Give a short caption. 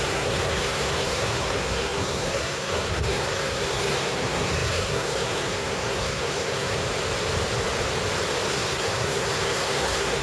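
Sea surf washing onto the beach, a steady rushing noise.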